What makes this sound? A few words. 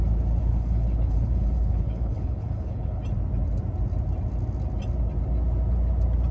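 truck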